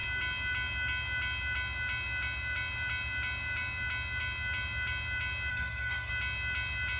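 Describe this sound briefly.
Railroad crossing warning bell ringing steadily, its clangs running together into a continuous tone, over the low rumble of a train.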